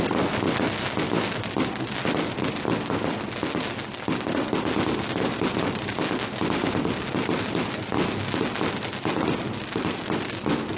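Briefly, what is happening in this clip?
Aerial fireworks firing in quick succession.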